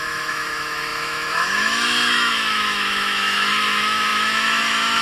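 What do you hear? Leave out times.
Yamaha Apex RTX snowmobile's four-cylinder four-stroke engine running at cruising speed.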